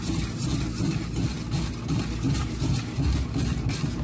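Wire whisk beating a thick cream mixture in a metal pot by hand, a quick run of repeated strokes.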